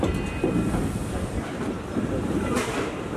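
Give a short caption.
Train rolling along the track: a steady rumble with the wheels clacking over rail joints a few times.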